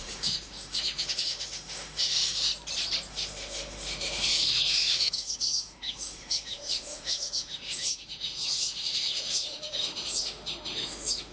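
A flock of baya weavers chattering: many quick, high chirps overlapping one another, densest about four to five seconds in.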